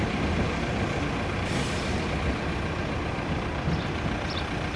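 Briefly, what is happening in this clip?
SNCB class 53 diesel locomotive running as it draws away along the yard track, its engine sound fading slowly.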